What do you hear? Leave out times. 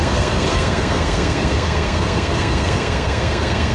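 Freight cars of a manifest train rolling past, a steady, even noise of steel wheels on the rails that holds level throughout.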